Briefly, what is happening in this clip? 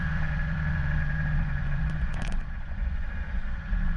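A car engine runs steadily while driving, heard from a camera mounted on the bonnet.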